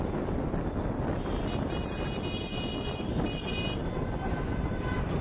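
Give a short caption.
Wind rushing over the phone's microphone on a moving motorcycle, a loud steady noise over the bike's running and road noise.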